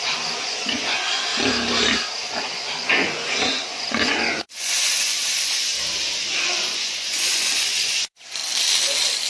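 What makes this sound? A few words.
pig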